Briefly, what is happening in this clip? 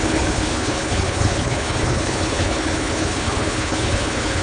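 Gleaner combine running under load while harvesting corn, heard from inside the cab: a steady mechanical din with a constant hum underneath, unchanging throughout.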